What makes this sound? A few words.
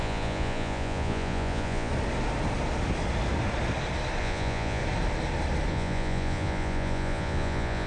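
truck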